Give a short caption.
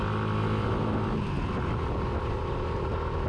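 Motorcycle engine running while riding.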